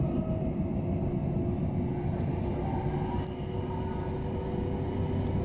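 Gautrain electric train heard from inside the carriage while running: a steady rolling rumble with a constant hum of motor tones over it. It starts after a split-second dropout.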